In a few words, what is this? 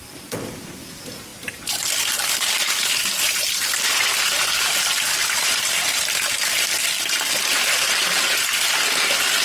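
water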